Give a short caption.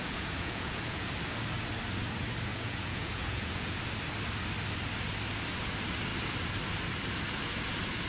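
Ocean surf breaking on a sandy beach: a steady wash of noise with no distinct events.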